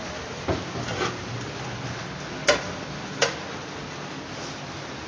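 A metal serving spoon clinking against an aluminium pot and a plate while rice is dished out: about four short clinks, the two loudest around three seconds in.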